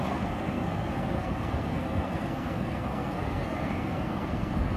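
Steady rushing of river water, an even noise with a low rumble underneath.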